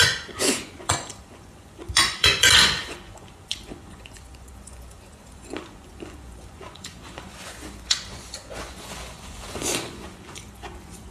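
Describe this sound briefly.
Metal spoon and fork clinking and scraping against a plate, with chewing in between.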